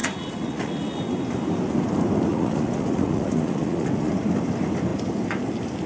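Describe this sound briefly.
Heavy thunderstorm rain falling steadily, with a few sharp drop hits standing out.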